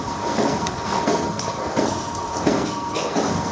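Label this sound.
food machine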